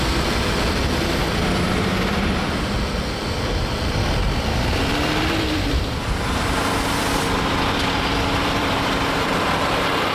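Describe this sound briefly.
Heavy truck and a multi-wheeled house-moving trailer passing close by, with the engine running and tyres rolling on the road.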